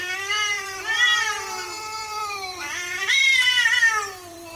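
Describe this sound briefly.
Two cats caterwauling at each other in a standoff: long, wavering yowls that rise and fall, one after another and sometimes overlapping, heard through a laptop's speakers.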